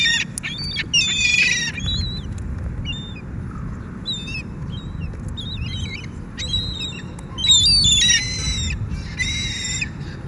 Mont Royal old port, Zoom MH-6 and Nw-410 Stereo XY